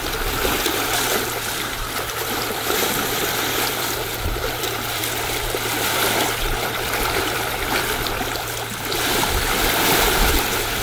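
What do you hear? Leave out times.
Sea water rushing and splashing along the bow of a sailing ship under way, swelling and easing with the waves.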